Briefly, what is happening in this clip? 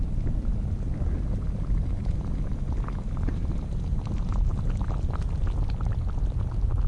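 Stew boiling hard in a stainless-steel Zebra camping pot over an alcohol stove.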